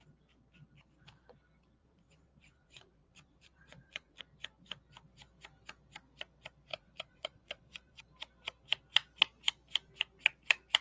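Rapid, regular dabbing of an ink applicator onto paper to colour it, about four taps a second, faint at first and growing louder from about three and a half seconds in.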